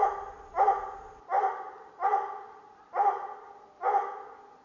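Bluetick coonhound barking steadily at a treed squirrel: six evenly spaced barks, about one every three-quarters of a second.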